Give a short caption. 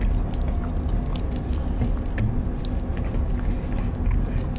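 Close-up chewing and biting of crispy-coated fried chicken.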